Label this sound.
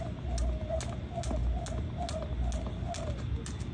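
jump rope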